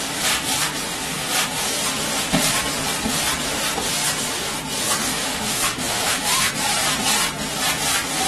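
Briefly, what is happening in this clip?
A paintbrush scrubbing green paint onto a canvas, a dry scratchy rubbing in rapid repeated strokes.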